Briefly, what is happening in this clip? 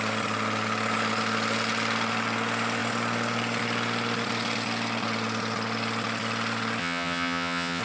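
1959 John Deere 95 self-propelled combine running steadily while harvesting wheat.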